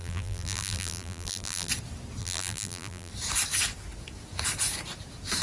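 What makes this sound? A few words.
cards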